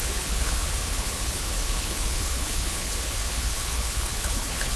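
Steady hiss and low hum of an old TV sports broadcast, with a few faint clicks of a table tennis ball off bats and table, most of them near the end as a rally is played.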